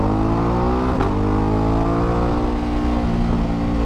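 Ducati DesertX's 937 cc Testastretta V-twin engine accelerating under way, its pitch rising, with a quick upshift about a second in, then pulling on at a slowly rising, then steady pitch.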